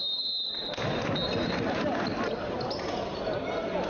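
Indoor sports hall with voices chattering and a ball bouncing on the court. About a second of high whistle at the start, then a shorter blast about one and a half seconds in, typical of a referee's whistle.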